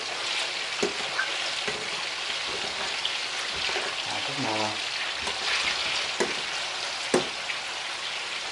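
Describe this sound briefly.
Meatballs sizzling as they fry in a frying pan, a steady hiss, with a few sharp clicks scattered through it.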